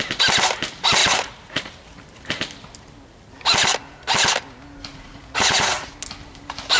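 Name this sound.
airsoft gun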